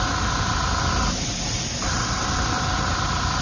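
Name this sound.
airbrush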